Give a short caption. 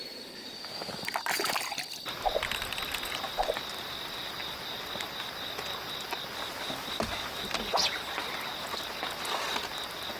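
Crickets chirping steadily in a high, even drone, with scattered sharp clicks and knocks.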